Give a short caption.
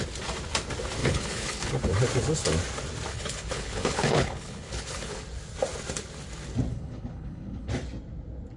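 Handling and rummaging through stored belongings: black plastic bags rustling and crinkling, with irregular knocks and clunks as objects are moved, a few of them sharper.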